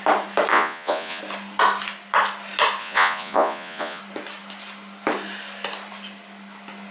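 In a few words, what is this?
spoon in bowl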